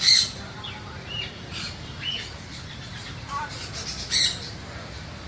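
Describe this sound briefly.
Parrots squawking in short, harsh calls.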